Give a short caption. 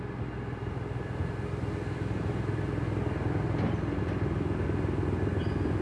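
A train running past on the rails.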